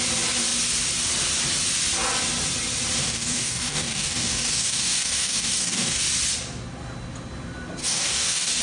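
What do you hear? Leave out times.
A loud, steady hiss from the Okuma MCV-AII vertical machining center.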